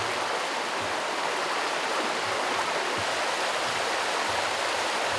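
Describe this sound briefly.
Mountain stream running over rocks in small cascades, a steady rushing and splashing of water.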